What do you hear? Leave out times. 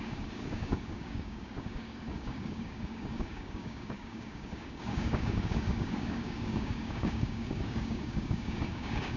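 Running noise of a moving passenger train heard from aboard: the wheels rumble on the track with a steady clickety-clack over the rail joints.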